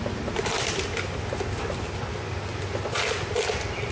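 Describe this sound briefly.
Plastic bottle crackling and crinkling as a German shepherd puppy bites and chews it, in short irregular bursts of crunching.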